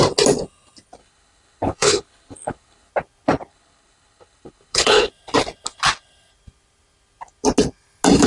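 Hard plastic parts knocking and clattering against each other and the table as they are handled and small screws are taken out, in several short bursts of sharp taps with quiet gaps between.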